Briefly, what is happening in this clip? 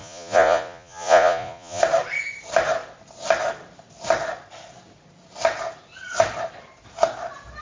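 Knife chopping food on a wooden cutting board.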